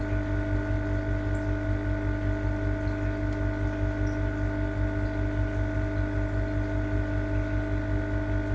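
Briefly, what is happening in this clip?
Steady electrical hum of aquarium pumps, several constant tones held together over a low rumble.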